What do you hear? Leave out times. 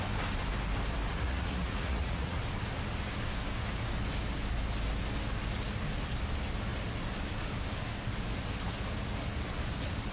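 Steady rain falling on wet city pavement, recorded binaurally.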